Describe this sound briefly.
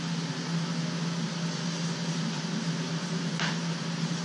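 Steady low mechanical hum in a workshop.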